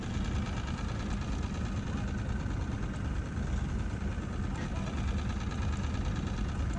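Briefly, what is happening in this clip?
Small outboard motor on an inflatable boat running steadily at low trolling speed.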